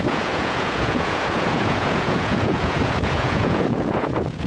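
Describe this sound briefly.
Wind buffeting the microphone.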